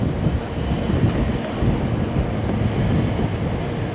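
Wind buffeting the microphone: an irregular low rumble with a hiss above it.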